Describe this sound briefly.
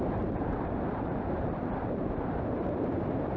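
Steady wind rushing and buffeting over the camera's microphone at speed on a fast downhill descent, with road rumble beneath and no engine note.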